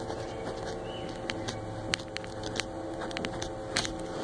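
Pen writing on a paper receipt pad: faint scratching and a few light taps of the pen on the paper, over a steady background hum.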